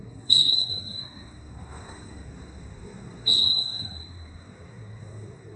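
Two short, shrill whistle blasts about three seconds apart, each ringing out in a large hall, paced to cue a class of children through the moves of a kata.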